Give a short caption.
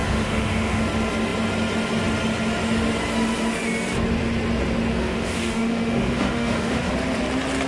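Forestry harvester working a felled log: its engine and hydraulics run steadily with a constant whine while the harvester head feeds the stem and its chain saw cuts through it.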